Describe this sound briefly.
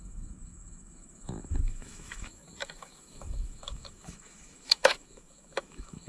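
Night insects chirping in a steady, high-pitched, finely pulsing trill. Scattered sharp clicks and knocks of gear being handled sound over it.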